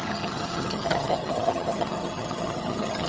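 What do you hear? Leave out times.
Food processor motor running steadily, its blade churning roasted sesame seeds and jaggery into a sticky paste.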